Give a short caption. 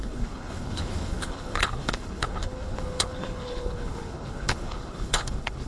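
Car driving: a loud, steady low rumble of engine and road noise.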